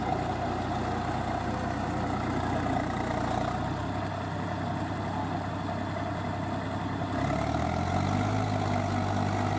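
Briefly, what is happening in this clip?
Eicher tractor's diesel engine running steadily under load while pulling a disc plough through wet mud.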